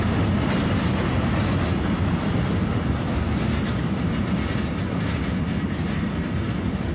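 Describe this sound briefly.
Freight train of container flat wagons rolling past, a steady rumble of wheels with light clicks over the rail joints.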